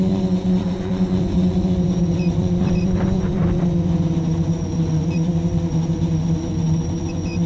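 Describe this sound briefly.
Quadcopter's electric motors and propellers running, heard through a GoPro mounted directly on the frame.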